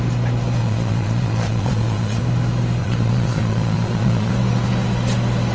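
Electric fan motor humming steadily.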